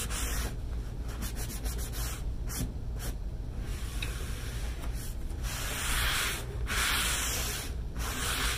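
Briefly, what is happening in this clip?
A rag wiping back and forth along a buffet top, lifting off excess oil-based wood stain along the grain.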